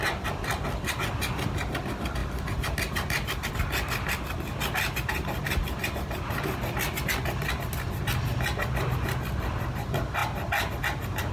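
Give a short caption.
Wooden stylus scratching the black coating off rainbow scratch-art paper in quick back-and-forth strokes.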